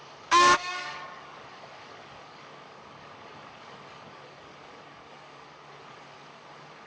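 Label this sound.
boat horn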